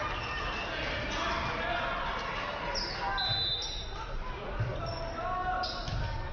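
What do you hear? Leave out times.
Indoor volleyball match in a large gym: sneakers squeaking briefly on the hardwood floor, the ball thudding, and players and spectators talking and calling out throughout.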